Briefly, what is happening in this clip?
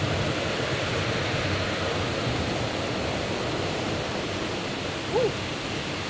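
Steady rushing noise of large shop cooling fans moving air, even in level and with no pitch to it.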